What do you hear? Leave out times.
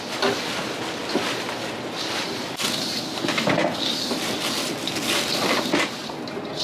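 Hand mixing a coarse, damp seasoning rub of granules, chopped spring onion and chili in a large stainless-steel bowl: gritty scraping and rustling, with irregular knocks of the hand against the metal bowl.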